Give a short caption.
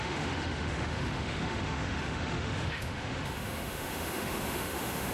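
Hand-held gas torch burning with a steady hiss, used to heat an old bearing off a pump shaft.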